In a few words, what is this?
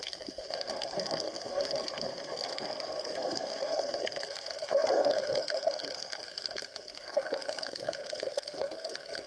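underwater water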